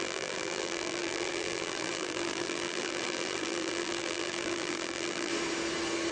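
Handheld hair dryer running steadily, blowing air across wet epoxy resin to push it into wave patterns, a continuous blowing rush with a steady low hum under it.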